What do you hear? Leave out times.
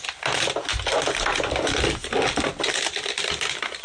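Hair tools (curling irons, straighteners and their cords) clattering and scraping as they are packed by hand into a plastic drawer: irregular clicks and knocks.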